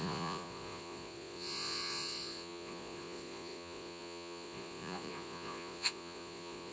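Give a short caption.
Scuba diver breathing through a regulator underwater: a hissing inhale.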